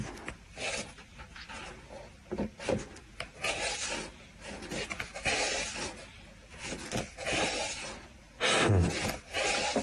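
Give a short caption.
Pages of a large hardback book being turned and flicked through, a soft papery rustle in short bursts.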